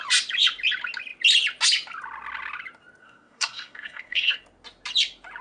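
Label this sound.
budgerigar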